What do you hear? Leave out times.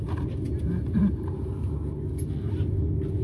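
Steady low hum and rumble inside the cabin of a Dash 8-400 airliner waiting on the ground.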